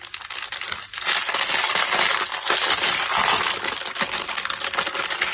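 Plastic packaging crinkling and crackling as a clear plastic kit bag with foil drill packets inside is handled and worked open.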